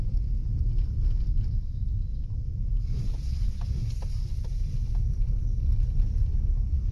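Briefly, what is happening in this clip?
Low, steady rumble of a car's engine and tyres heard from inside the cabin as it drives slowly along a rough dirt track, with scattered light knocks from the bumpy ground.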